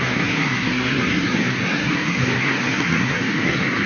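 Steady background hiss with a faint low hum, and one light click just after the start.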